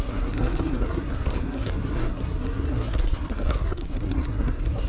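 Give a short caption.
Electric mountain bike being ridden on a dirt trail: a steady motor whine runs under tyre noise and wind rumble on the chest-mounted camera, with frequent rattles and knocks from the bike over rough ground.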